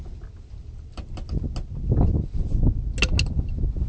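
Screwdriver turning a steel screw into the clutch cover of a 66/80cc 2-stroke bicycle engine: a few small sharp metal clicks and scrapes over a continuous low rumble.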